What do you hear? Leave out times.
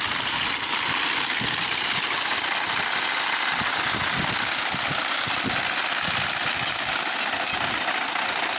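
Horse-drawn sickle bar mower pulled by a mule team, cutting hay: the knife chatters rapidly back and forth in the cutter bar, a steady dense clatter.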